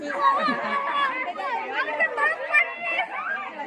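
Several children's voices talking and calling over one another, a steady overlapping chatter with no single clear speaker.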